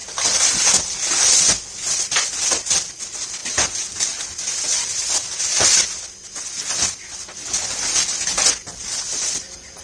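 Clear plastic wrapping on stacked cardboard boxes rustling and crinkling as the boxes are handled and shifted, with scattered light knocks. The rustling dies down about nine and a half seconds in, and a few knocks come near the end.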